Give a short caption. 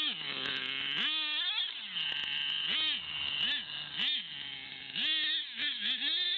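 Nitro engine of an HPI Savage 25 RC monster truck, stock, revving hard in repeated throttle bursts, each one rising to a high whine and dropping back to idle.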